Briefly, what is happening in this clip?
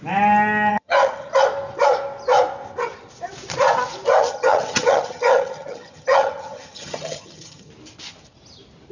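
Chickens calling.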